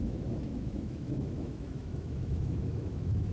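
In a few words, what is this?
thunder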